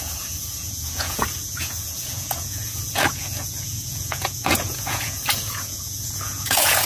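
Hands and a bolo knife digging in wet mangrove mud at a crab hole: scattered sharp squelches and knocks, the loudest near the end. A steady high insect hum runs underneath.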